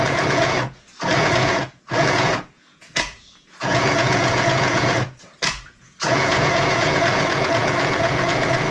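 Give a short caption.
Small electric sewing machine stitching fabric in spurts.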